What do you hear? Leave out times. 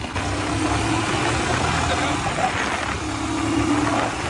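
Motorcycle riding in road traffic, with steady engine and wind noise.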